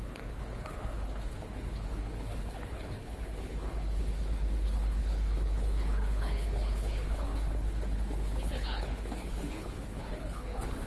萬華, Taipei City, Taiwan - Underground street